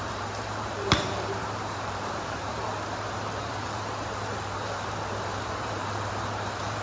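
A Mizuno MP-33 blade iron strikes a golf ball off a turf mat once, a sharp crack with a short ring about a second in, over the steady hiss of rain.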